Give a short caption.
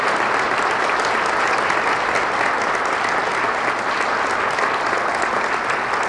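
Audience applauding.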